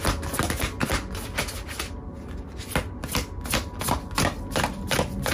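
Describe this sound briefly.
Oracle card deck shuffled by hand.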